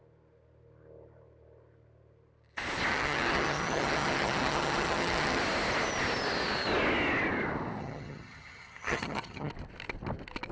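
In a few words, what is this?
model rocket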